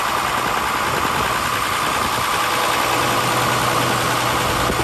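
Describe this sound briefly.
The M35A2 deuce-and-a-half's multifuel diesel engine idling steadily.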